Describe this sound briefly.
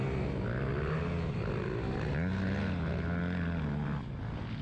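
Several motorcycle engines revving hard, their pitch climbing and dropping as they shift and race, the towing bike loudest, over a dense low rumble.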